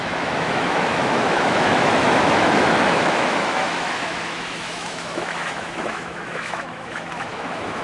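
Mediterranean surf breaking and washing up the sand, swelling to a peak about one and a half to two and a half seconds in, easing off, then building again with the next wave near the end.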